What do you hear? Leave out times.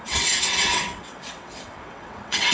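Metal being handled: a few short scrapes and a longer rustling scrape.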